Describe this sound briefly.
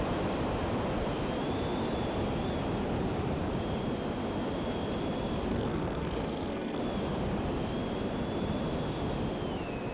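A Multiplex Cularis RC plane's electric motor and propeller in flight, heard from the onboard camera under heavy wind rush.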